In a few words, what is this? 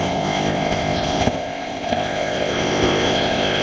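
chainsaw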